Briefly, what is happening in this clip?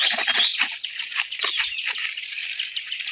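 Dry palm fronds rustling and crackling as they are pushed and arranged by hand, with a steady chorus of insects chirping throughout.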